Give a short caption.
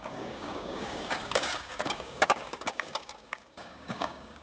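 Skateboard wheels rolling over concrete, broken by many sharp clacks as the board is popped and lands on tricks.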